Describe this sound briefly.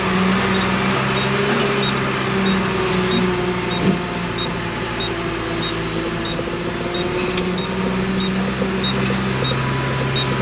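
Garbage truck's engine running as the truck drives, heard from inside the cab, its drone shifting up and down in pitch with speed.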